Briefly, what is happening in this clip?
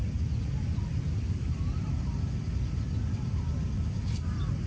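Sharp cracks of an iron striking golf balls off turf, four strikes spread through, over a loud, steady low rumble.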